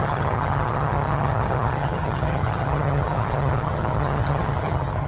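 Steady outdoor wind noise with faint, scattered bird chirps; the sound cuts out for a split second near the end.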